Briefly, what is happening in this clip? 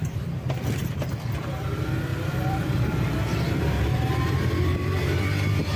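Electric e-bike trike driving along a street: a steady low rumble of road and wind.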